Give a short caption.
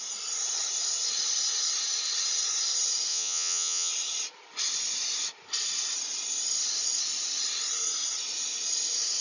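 Expanding spray foam hissing out of its can in a loud, steady spray.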